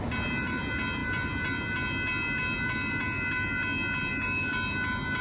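Railroad crossing signal bell starts ringing about a third of a second in, a fast, steady run of bell strokes: the crossing has been activated by an approaching train. A low rumble runs underneath.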